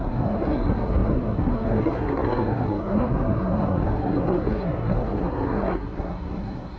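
Jet aircraft engine noise: a dense low rumble that swells in at the start, holds steady and fades over the last couple of seconds, with a faint thin high whine running through it.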